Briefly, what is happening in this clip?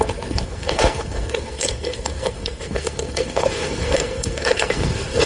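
Handling noise of a speed skate: light, irregular clicks and knocks of its metal blade mount being turned and fingered, a handful of them louder than the rest.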